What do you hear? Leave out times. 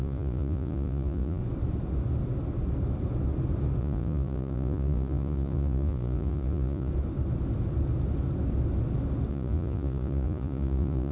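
Steady low rumble of a car driving along an open road, tyre and engine noise heard from inside the cabin.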